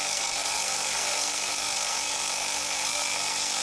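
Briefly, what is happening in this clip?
Very small oscillating model steam engine running fast and steady: a high whirr with a strong hiss.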